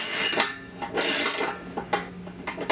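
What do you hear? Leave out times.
Hand ratchet wrench with an extension and 13 mm socket clicking in repeated strokes with short pauses, as it backs out a bolt holding the exhaust in place.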